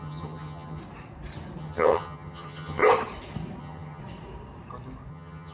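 American bully puppy barking twice, two sharp barks about a second apart, around one and a half seconds in.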